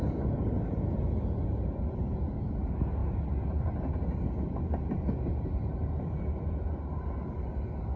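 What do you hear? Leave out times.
Freight train cars passing at speed: a loud, steady rumble of wheels on the rails.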